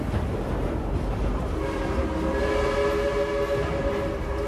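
Steam whistle of the coal-fired steam locomotive Engine 70 blowing one long chord, starting about two seconds in, over the steady rumble of the moving train.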